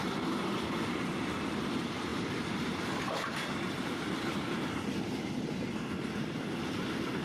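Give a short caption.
A long freight train of DB Cargo open wagons rolling past, a steady loud rumble of wheels on rail.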